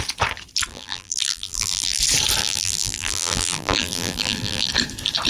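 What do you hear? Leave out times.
Close-miked eating: someone crunches and chews sauced fried chicken and spicy stir-fried noodles, with wet mouth clicks between several louder bursts of crunching.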